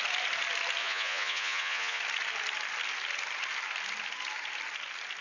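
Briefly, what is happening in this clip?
Audience applauding.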